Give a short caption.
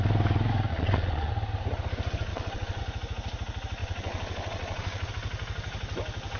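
Honda CRF150L's single-cylinder four-stroke engine running under load on a rough, rocky trail.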